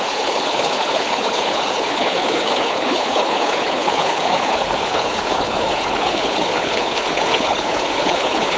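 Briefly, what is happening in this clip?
Fast, shallow river riffle rushing and splashing over rocks close by, a steady rush of whitewater.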